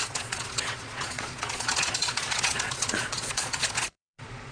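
Game controller buttons being mashed rapidly by two players in a fighting game, a dense irregular clatter of plastic clicks that cuts off abruptly about four seconds in.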